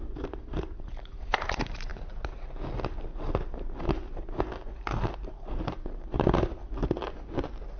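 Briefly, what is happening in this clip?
Crushed and shaved ice being chewed: a dense, continuous run of sharp crunches and crackles as mouthfuls of hard frozen ice are bitten and ground.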